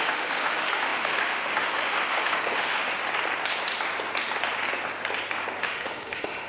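Congregation clapping together, a dense patter of many hands that fades out near the end.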